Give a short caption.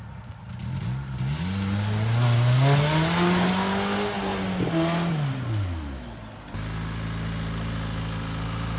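Off-road competition vehicle's engine revving up and down in long swells.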